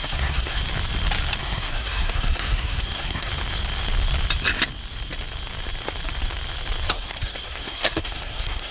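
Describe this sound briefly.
Heavy rain falling on a flysheet tarp and the forest around it, with scattered sharp drip clicks and a steady high-pitched tone.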